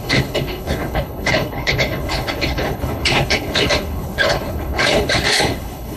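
Irregular metal clicks and scrapes from a hand-worked fitting at the rear of a pickup truck's tray, with the loudest cluster about five seconds in.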